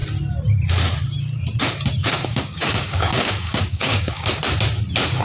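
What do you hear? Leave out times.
Hand sickle slashing through green grass and weeds, each stroke a sharp swish.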